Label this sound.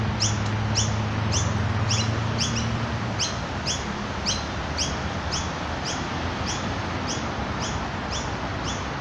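bird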